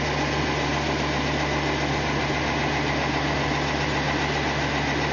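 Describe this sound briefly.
Log band sawmill running steadily.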